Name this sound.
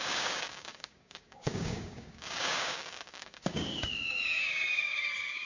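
fireworks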